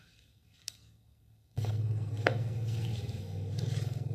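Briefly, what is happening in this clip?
A few faint scrapes.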